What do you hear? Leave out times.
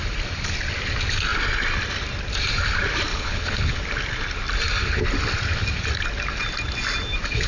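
Kayak paddle strokes.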